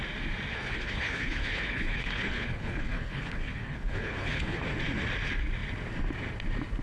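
Wind rushing over an action camera's microphone as a Haflinger horse canters across grass, with the dull, irregular thuds of its hoofbeats underneath and a few sharp clicks.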